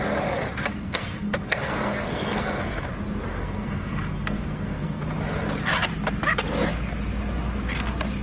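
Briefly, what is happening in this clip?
Skateboard wheels rolling around a concrete bowl: a continuous rolling rumble that swells and fades as the rider carves, broken by several sharp clacks of the board.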